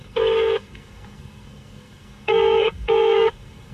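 Outgoing mobile phone call ringing out on speakerphone: the double-ring ringback tone, two short steady tones in quick succession, one pair at the start and another about two and a half seconds later, while the call waits to be answered.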